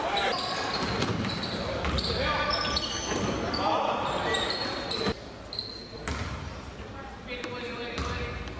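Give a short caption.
Basketball game sound in a large gym that echoes: indistinct voices of players and spectators, with a ball bouncing and knocking on the hardwood floor.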